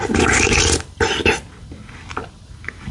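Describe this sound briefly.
Close-miked eating of strawberry shaved-ice bingsu. A wooden spoon clicks and scrapes in the bowl.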